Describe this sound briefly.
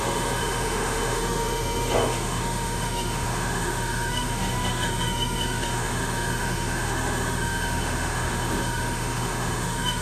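Haas VF-3B vertical machining center running: a steady mechanical hum with a held high whine.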